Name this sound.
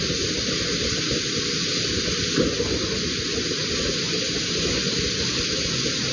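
hiss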